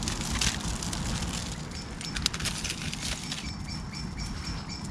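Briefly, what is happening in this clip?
Aluminium foil crinkling and scrunching as it is wrapped tightly around a potato by hand.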